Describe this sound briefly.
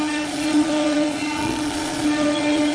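CNC router spindle running at a steady high-pitched whine while its bit carves flutes into wood, the upper tones of the cut coming and going as the bit moves through the wood.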